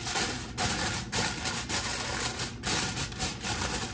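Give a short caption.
A hand-turned pepper mill grinding peppercorns: a quick run of dry clicks.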